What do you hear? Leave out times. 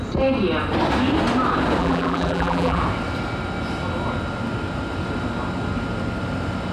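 Inside an Alstom Metropolis metro car: a steady low rumble and hum as the train comes into the station.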